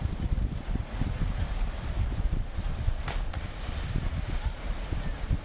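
Wind buffeting the microphone, a steady low rumble, over ocean surf on the rocks. Two brief sharp crackles come about three seconds in.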